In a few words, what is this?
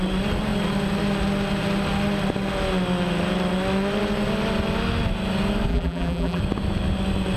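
drone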